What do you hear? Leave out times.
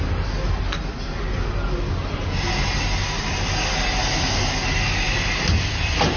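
Engine of a small tracked machine running at raised speed.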